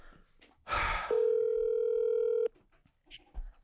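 Telephone ringback tone from an outgoing call on speakerphone: one steady ring of about a second and a half that starts about a second in and cuts off cleanly, just after a short burst of noise.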